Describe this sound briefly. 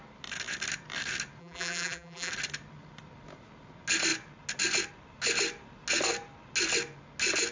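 Blue Bird RC micro servo driving its arm back and forth in repeated quick sweeps, each stroke a short whir of the motor and metal gears.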